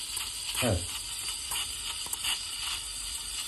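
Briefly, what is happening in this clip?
Robo espresso machine's needle-tipped steam wand hissing in cold milk held 1–2 mm below the surface, with irregular quick clicking 'kiss' sounds as it draws in a little air and swirls the milk into a whirlpool. This is the sound of milk being stretched into cream-like microfoam rather than frothed.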